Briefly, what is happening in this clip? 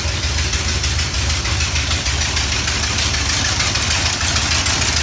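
International MV446 gasoline V8 in a 1978 Loadstar 1700 truck idling, running after its ignition points and distributor cap were cleaned.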